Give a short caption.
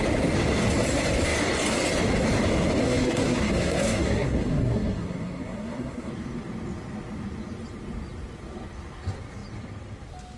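Passenger coaches of a diesel-hauled train rolling past, wheels clattering over the rail joints.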